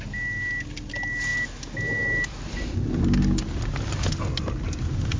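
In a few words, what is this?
car beeper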